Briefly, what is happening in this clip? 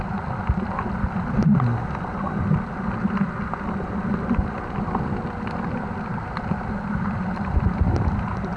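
Muffled underwater sloshing and gurgling picked up by a camera held below the surface.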